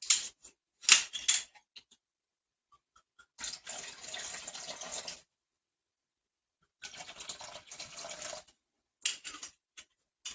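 Wine poured from a glass bottle into the strained sorrel, two splashing pours of under two seconds each, about three and a half and six and a half seconds in. Short clicks and knocks of the bottle and cap come before and after.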